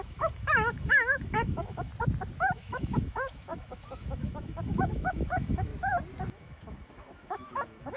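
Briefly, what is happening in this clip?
Month-old puppies whimpering and yelping in many short calls, coming in bunches; they are hungry and waiting for their mother to nurse them.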